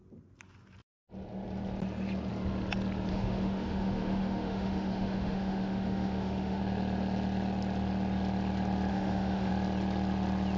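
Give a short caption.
A boat motor running steadily at an even hum, over the hiss of heavy rain falling on the water.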